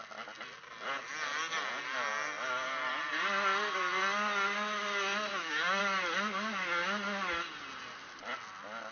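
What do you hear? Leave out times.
Motocross bike engine heard close up from on board, revving up and down as the rider works the throttle along a dirt track.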